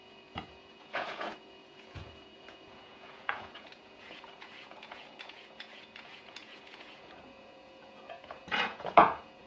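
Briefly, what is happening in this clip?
A chef's knife peeling the dry skin off a red onion: soft scrapes and small scattered clicks.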